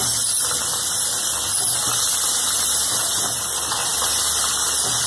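Hot oil sizzling steadily as potato-and-semolina cutlets deep-fry in a kadhai, with a brief louder crackle about half a second and about two seconds in.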